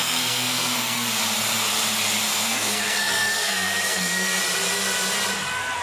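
Tractor-pulling machine's engine running at high revs under full load, a loud steady drone with a thin whine riding above it. The engine eases off near the end.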